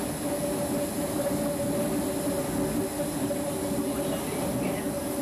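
CPTM Series 1700 electric multiple unit standing at the platform, its motor equipment giving a steady hum with a held mid-pitched tone and a faint high whine.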